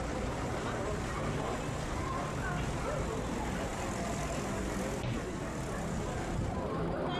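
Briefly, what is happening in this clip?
Bicycle ride in city traffic heard from a camera on the rider.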